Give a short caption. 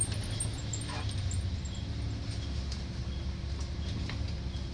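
Double-decker bus engine and drivetrain heard from inside the bus as it drives through a roundabout, the engine note rising and stepping as it accelerates and changes gear.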